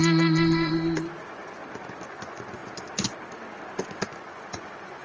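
A long held sung note ends about a second in. After it come faint, scattered clicks of typing on a computer keyboard.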